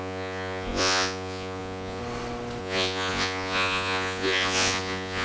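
A few short sniffs and sharp breaths from people moved to tears, about a second and a half, three and four and a half seconds in, over a steady low hum.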